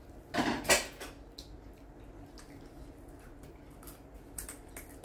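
Tableware and eating sounds: a louder, noisy clatter or crunch about half a second in, then scattered soft clicks and taps of spoons against bowls while crisp pani puri shells are handled.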